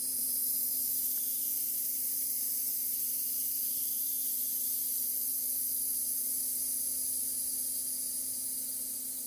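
Loud, steady hiss of air or gas venting at an air-conditioning recovery and recharge machine, cutting off suddenly just before the end, over the machine's steady hum.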